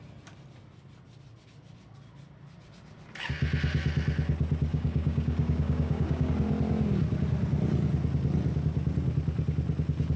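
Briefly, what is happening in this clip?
Suzuki Satria FU's single-cylinder four-stroke engine, running through a long aftermarket header with an ex-CBR silencer, idling with a deep pulse.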